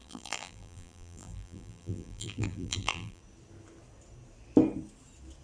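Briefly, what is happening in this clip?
Metal spoon clicking and knocking against an enamel bowl.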